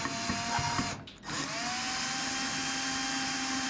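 Electric drill turning a point tap to cut threads in a drilled hole, a steady motor whine. The whine cuts out for about half a second just after a second in, then starts again at a slightly higher pitch and runs steadily.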